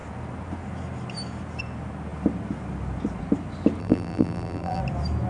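Marker pen writing on a whiteboard: a run of short taps and scrapes as letters and vowel marks go down, with a few faint high squeaks of the tip.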